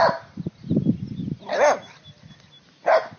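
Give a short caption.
Jack Russell terrier barking: about a dozen short, sharp barks, some in quick pairs and runs of three.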